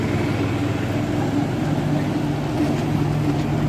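A steady low mechanical drone over the steady wash of water pouring into a pond. The drone grows a little stronger about halfway through.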